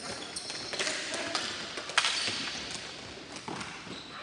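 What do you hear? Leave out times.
Ball hockey play: a series of sharp clacks and knocks from sticks hitting the ball and the ball striking the rink boards.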